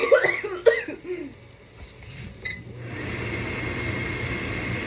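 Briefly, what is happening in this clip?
A short wordless vocal sound.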